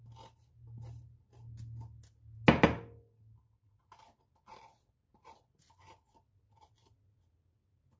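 A spoon scraping out the inside of a raw green bell pepper: a string of short crunching, tearing scrapes, the loudest about two and a half seconds in, growing sparser toward the end.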